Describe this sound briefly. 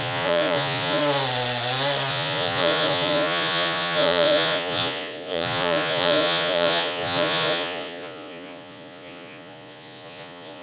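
Chainsaw idling.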